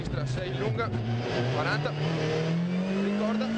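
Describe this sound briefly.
Skoda Fabia R5 rally car's 1.6-litre turbocharged four-cylinder engine at full stage pace, heard from inside the cockpit. The revs climb and fall back sharply again and again with quick gear changes.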